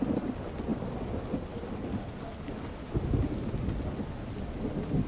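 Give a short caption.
Steady rain falling.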